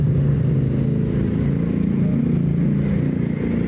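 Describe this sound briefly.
Steady low drone of motor traffic.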